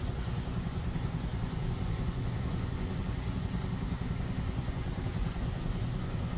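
Steady low rumble of a vehicle on the move: engine and road noise heard while driving.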